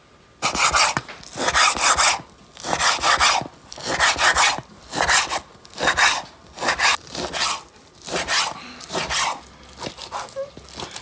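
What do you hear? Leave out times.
Chef's knife cutting raw bacon on a wooden cutting board.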